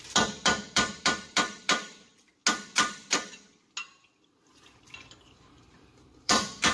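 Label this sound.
hand tools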